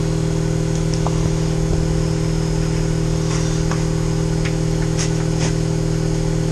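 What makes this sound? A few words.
hum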